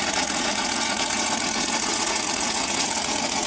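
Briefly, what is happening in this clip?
Ultra 4 off-road buggy's 8.1-litre all-aluminium LS V8 with an X-Ram intake.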